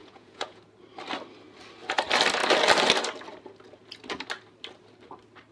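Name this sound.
crisp bag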